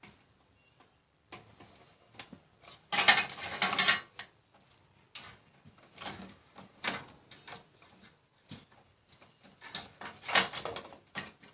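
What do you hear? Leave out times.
Irregular clattering, knocking and rustling as a PC power supply is handled inside a steel computer case and its wire bundles and connectors are moved about.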